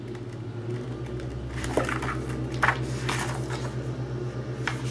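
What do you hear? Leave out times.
Paper pages of a spiral-bound planner being leafed through.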